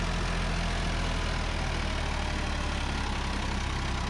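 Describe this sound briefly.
Sonalika DI-35 tractor's three-cylinder diesel engine running steadily under load as it pulls a disc harrow through soil, with a diesel clatter.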